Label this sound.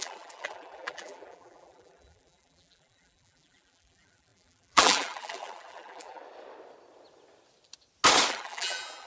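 pistol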